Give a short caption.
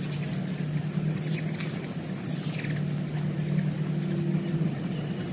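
Steady high-pitched insect drone, with many short, high chips and squeaks from ruby-throated hummingbirds crowding and chasing at a nectar feeder.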